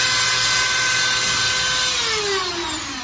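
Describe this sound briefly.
Rotary tool on a flexible shaft running at a steady high whine as its bit carves an indent into a Micarta knife scale.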